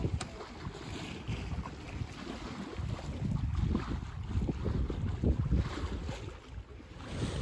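Gusty low rumble of wind on the microphone aboard a sailboat at sea, over the wash of the sea.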